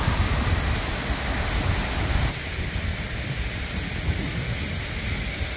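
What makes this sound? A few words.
ambient noise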